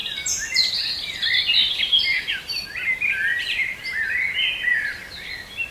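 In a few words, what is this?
birds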